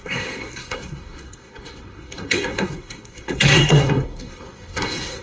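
Copper pipe being handled and fitted behind a boiler's mounting frame: a few light knocks and scrapes of metal against the frame and wall, with a louder clatter about three and a half seconds in.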